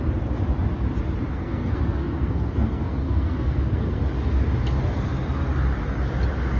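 Steady low rumble of outdoor road and wind noise picked up by a moving phone microphone, with no clear separate events.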